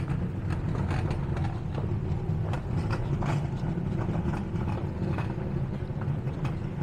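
Metal hand cart loaded with flattened cardboard rolling over asphalt: a steady low rumble from the wheels with irregular rattles and clicks from the frame and load.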